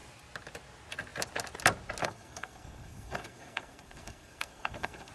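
Keys jingling with a few sharp clicks, the loudest about two seconds in, as the trunk of a 1960 Chrysler 300F is about to be opened.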